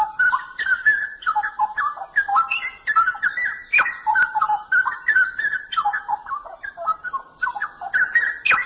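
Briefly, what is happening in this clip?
Straw-headed bulbul (cucak rawa) singing continuously in full voice, a dense run of rapid whistled phrases.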